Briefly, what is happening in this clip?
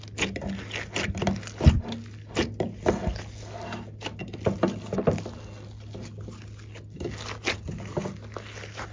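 Glossy slime mixed with clay and glitter being squeezed, folded and stretched by hand, giving a stream of sticky crackling clicks and squishes.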